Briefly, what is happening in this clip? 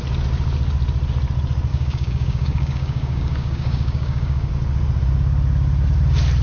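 Ford Bronco driving slowly on an off-road trail.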